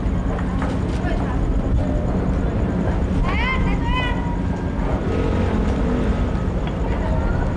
Cianjhen, Kaohsiung - The park at night